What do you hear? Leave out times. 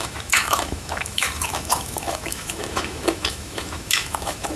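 Close-miked chewing and crunching of a person eating a rice meal by hand, with irregular sharp clicks and smacks throughout.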